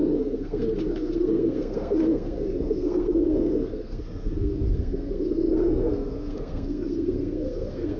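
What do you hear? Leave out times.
Domestic pigeons cooing, many low overlapping coos at once.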